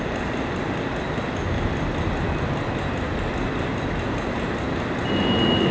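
Steady rumbling noise with a faint regular ticking. It swells about five seconds in, when a brief high steady tone sounds.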